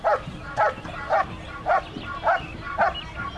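German Shepherd dog barking steadily at a helper holding a bite sleeve, the sustained guard bark of a protection-sport hold and bark, with regular sharp barks about two a second.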